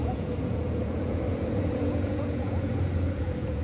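Road traffic: a steady low rumble of motor vehicles running on the road nearby, with a held hum underneath and no sharp events.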